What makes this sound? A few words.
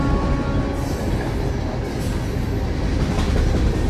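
train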